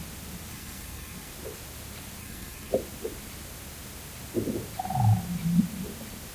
Frozen lake making sounds as it's freezing, some birds (woodpecker and something else) and a dog can be heard.